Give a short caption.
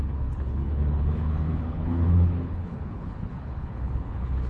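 2021 E-ONE fire engine's diesel engine idling with a steady low rumble and hum.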